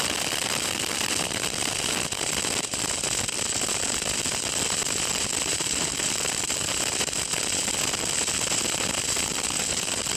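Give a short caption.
Caterham Seven race car's four-cylinder engine running hard at racing speed, mixed with heavy wind rush on the open car's onboard camera microphone. A few brief dips in level break the steady loud noise.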